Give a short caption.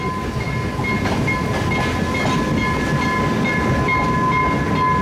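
Train behind Sri Lanka Railways M5C locomotive 782 running along the line, a steady rumble with rail clatter.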